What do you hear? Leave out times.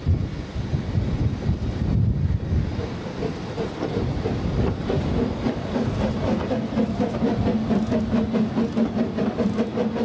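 Small narrow-gauge steam locomotive and its coaches pulling out of a station: steam exhaust and the wheels clattering over the rail joints as the train passes.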